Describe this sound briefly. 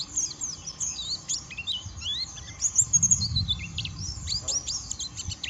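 White-eye (pleci) twittering a rough, rapid 'ngeriwik' chatter, dense runs of quick high chirps. It is a challenging call meant to provoke rival white-eyes into answering.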